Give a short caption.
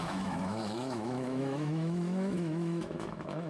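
Rally car at stage pace passing close by. Its engine revs rise and fall as it takes the corner.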